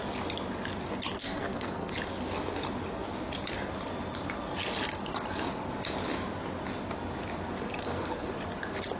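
Chewing of soft, syrup-soaked Bengali sweets (rasgulla and pantua), with scattered short wet clicks and smacks at irregular moments.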